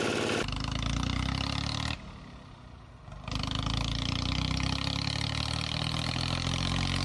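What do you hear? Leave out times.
Tractor engine running.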